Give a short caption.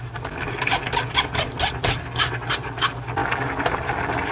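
A saucepan of doenjang (soybean paste) stew bubbling at a boil, with a steady low hum beneath.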